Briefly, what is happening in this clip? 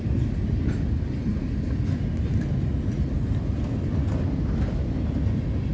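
A long freight train of auto-rack cars rolls past.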